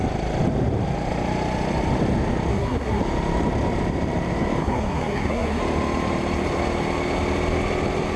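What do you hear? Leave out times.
The kart's 9 hp engine running under throttle. Its pitch climbs and falls as the driver works the pedal.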